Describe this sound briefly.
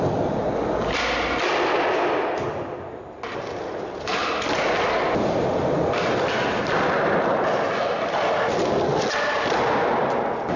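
Skateboard wheels rolling on a concrete floor, with repeated thuds as the board is popped and the board and feet land, in a large concrete hall.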